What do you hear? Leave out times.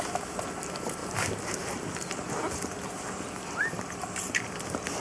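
Newborn rough collie puppies suckling at their mother's teats for the first time: faint wet sucking and scattered small clicks.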